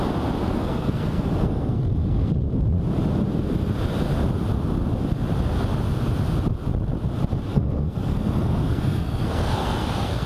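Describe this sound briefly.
Loud, steady wind buffeting a helmet-mounted camera's microphone, with a small jump plane's engine rumbling under it at the open door.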